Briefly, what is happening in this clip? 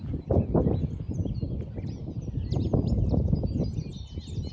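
Several birds singing and chirping, with short calls and trills throughout.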